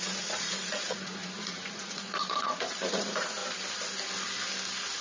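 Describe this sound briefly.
Sliced bell peppers and green chillies sizzling in a non-stick wok while a spatula stirs and scrapes them, with a few louder scrapes along the way.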